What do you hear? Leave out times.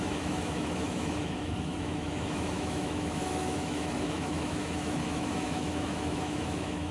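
Holztek PRO-R1V9F CNC router's spindle running under load as its bit engraves lettering into a white-faced board. It makes a steady hum over the continuous hiss of cutting.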